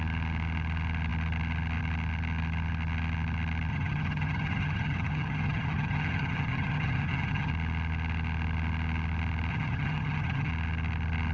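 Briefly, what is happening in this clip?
Cessna 172's piston engine and propeller droning steadily inside the cockpit during the climb.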